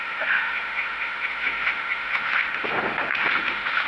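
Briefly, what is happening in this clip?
Water splashing and slapping around a small fishing boat as a hooked channel catfish thrashes near the surface.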